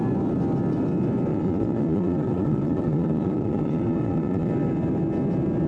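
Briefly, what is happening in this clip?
Jet airliner engines heard from inside the cabin, spooling up to takeoff thrust.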